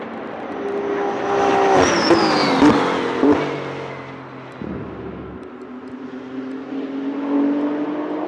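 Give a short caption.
BMW M4 GT3 race car with a 3.0-litre twin-turbo inline-six, running at speed past the listener.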